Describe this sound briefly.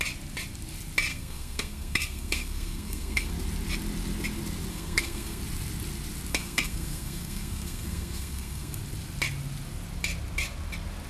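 A metal spoon stirring and scraping chopped onions frying in a large metal wok, with repeated sharp clinks of the spoon against the pan over a soft sizzle. A steady low rumble runs underneath.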